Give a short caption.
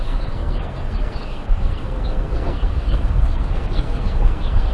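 Birds chirping and singing throughout, many short chirps over a low, uneven rumble of wind on the microphone.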